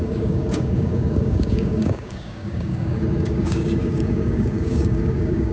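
Gas furnace running with a steady motor hum and rumble, which dips briefly about two seconds in; a few light clicks over it.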